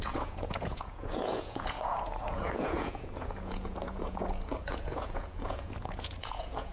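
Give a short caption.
Close-up eating sounds: wet chewing and biting of soft hot-pot foods such as fried tofu skin and sausage, with many small clicks and a few louder slurps as long strands are drawn into the mouth.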